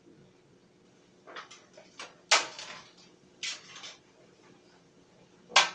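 Tumble dryer running with a faint steady hum, while something in the tumbling load clinks and knocks against the drum at uneven intervals. The loudest knocks come about two and a half seconds in and again about five and a half seconds in.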